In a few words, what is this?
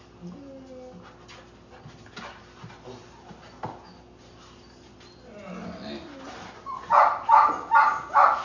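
dog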